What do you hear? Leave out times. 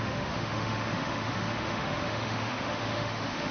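John Deere 8820 Titan II combine harvesting corn: its turbocharged six-cylinder diesel runs steadily under load, with the rumble of the threshing machinery and corn head, a steady low hum.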